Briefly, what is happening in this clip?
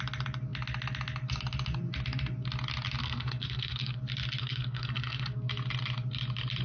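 Typing on a custom 60% mechanical keyboard (Sangeo 60 with a polycarbonate half plate) fitted with lubed Durock POM switches and GMK Apollo keycaps.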